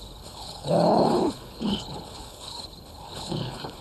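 A low animal grunt about a second in, followed by two shorter, softer grunts, with faint bird chirps in the background.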